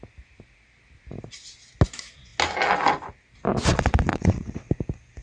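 Hard plastic model car kit parts handled and set down on a stone countertop: a sharp click, then two spells of rattling and scraping, and a few light clicks near the end.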